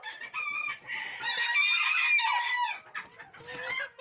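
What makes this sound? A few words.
chicken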